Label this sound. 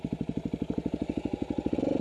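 motorcycle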